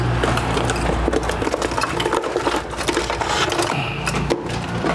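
Rapid, irregular clicking and rattling of a bird cage and transport box being handled as a hwamei is let out into its cage, over a steady low hum.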